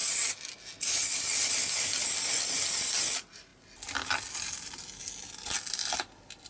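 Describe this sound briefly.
Spray paint hissing onto small diecast model parts.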